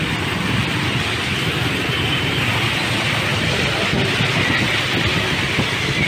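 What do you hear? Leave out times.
Scooter wheels cutting through floodwater on a flooded road, a steady rush of splashing water and wind.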